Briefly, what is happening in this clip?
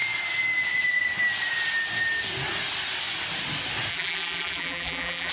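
Castillo firework wheel spinning and burning: a loud steady hiss from its fountains.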